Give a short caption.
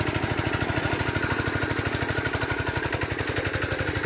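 The small engine of a water pump running steadily with a rapid, even chugging, pumping water out of a fish pond.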